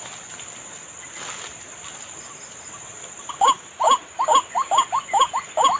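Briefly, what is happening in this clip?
White-breasted waterhen calls played through a bird-lure speaker.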